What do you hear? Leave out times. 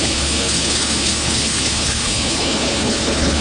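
Shelled corn pouring steadily from an unloading auger into a grain trailer, a continuous rushing of grain over the steady running of the tractor engine and auger drive.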